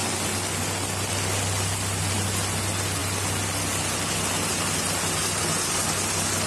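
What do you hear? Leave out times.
Steady rushing noise of heavy rain.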